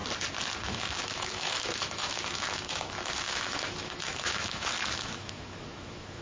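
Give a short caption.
Hands handling crinkly plastic packaging in two long stretches of crinkling, with scattered sharp snips and clicks in between as scissors cut through burlap.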